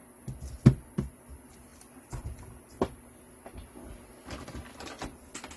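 Handling noise of a battery pack of cylindrical lithium-ion cells in plastic holders being moved and set down on a silicone work mat: a few soft knocks, the loudest about half a second in, then light scraping near the end, over a faint steady hum.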